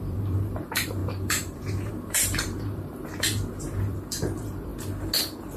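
Close-miked mouth sounds of someone eating ripe mango: wet smacks and sucking as the soft flesh is bitten off the skin and chewed, a sharp smack about once a second, over a steady low hum.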